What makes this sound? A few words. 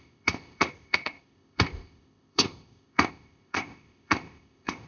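hammer on anvil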